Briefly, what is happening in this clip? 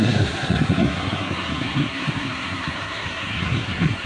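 Single-cylinder air-cooled 186FA diesel engine running steadily, with uneven low thumps over the steady engine noise.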